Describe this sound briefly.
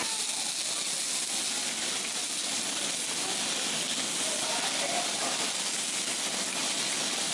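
Abalone, prawns and scallops sizzling on a hot teppanyaki steel griddle: a steady, even hiss.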